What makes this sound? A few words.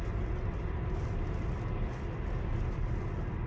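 car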